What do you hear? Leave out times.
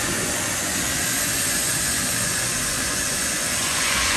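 Compressed air hissing steadily through a pneumatic filter-regulator.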